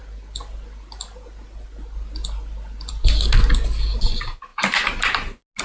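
A few faint clicks, then a quick run of computer keyboard keystrokes in the last couple of seconds as a short word is typed.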